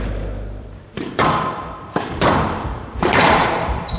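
Squash rally: a squash ball cracking off rackets and the court walls, about five sharp hits starting about a second in, with shoes squeaking on the court floor between the hits.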